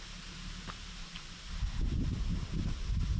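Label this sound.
footsteps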